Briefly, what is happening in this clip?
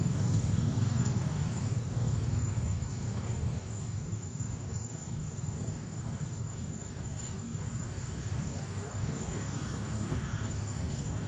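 A steady low engine drone.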